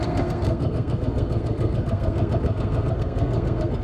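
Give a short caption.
Boat's outboard motor running steadily.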